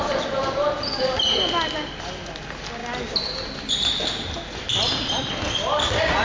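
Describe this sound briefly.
Sounds of a handball game in an echoing sports hall: players shouting, the ball bouncing on the wooden floor, and shoes squeaking.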